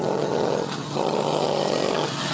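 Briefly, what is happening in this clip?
Small pit bike engine revving hard as it pulls away, its pitch climbing again and again with short breaks at the gear changes.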